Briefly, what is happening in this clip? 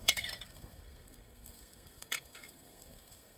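Metal ladle and spoon clinking against metal cooking pots and a metal bowl as food is stirred and dished out.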